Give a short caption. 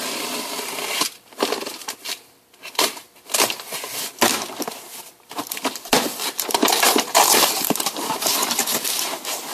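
Utility knife cutting packing tape on a cardboard shipping box while the box is handled. Irregular bursts of cardboard scraping and rustling with sharp knocks, broken by short pauses.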